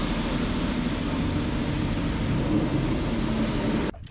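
Steady mechanical roar with a low hum from grain elevator machinery running. It cuts off suddenly near the end.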